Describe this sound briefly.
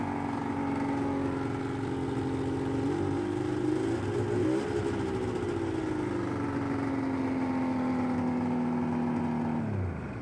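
1999 Polaris XCR 800 snowmobile's two-stroke three-cylinder engine running just after a pull start, very loud, idling with a few short throttle blips.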